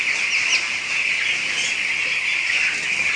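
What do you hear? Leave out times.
A flock of fifteen-day-old broiler chicks peeping all together, a steady dense chorus of high chirps.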